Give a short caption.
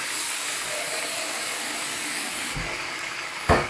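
Chicken curry sizzling in a nonstick frying pan as cubed potatoes are added and stirred in with a wooden spatula, with a few sharp knocks of the spatula against the pan.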